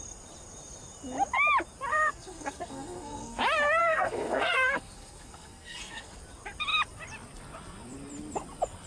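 Spotted hyena cubs whining at the den: a handful of high-pitched, wavering whines and squeals, the longest about half a second in and the loudest around three and a half to four and a half seconds in, with crickets faintly in the background.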